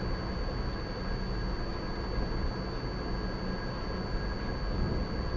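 Steady background noise with a faint constant high-pitched whine, unchanging throughout; no speech.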